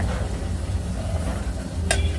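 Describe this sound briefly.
Tea strained from a steel saucepan through a hand strainer into a cup.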